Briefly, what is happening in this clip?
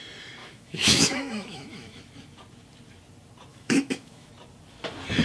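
A man laughing in about four short, breathy bursts.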